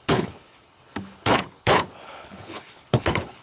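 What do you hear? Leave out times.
Pine finger-jointed boards of a medium Langstroth hive box being knocked together at their box joints.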